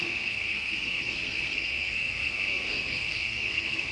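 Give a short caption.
Chorus of crickets trilling steadily on one high pitch.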